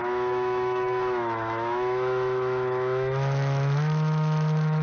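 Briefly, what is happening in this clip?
Bixler 2 RC glider's electric motor and propeller whining, heard from a camera on board the plane.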